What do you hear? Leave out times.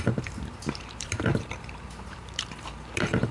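Close-miked eating sounds.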